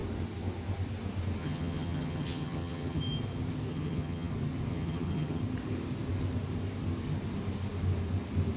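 Glass-walled elevator car running steadily up its shaft, giving a continuous low rumble and hum, with a faint click about two seconds in.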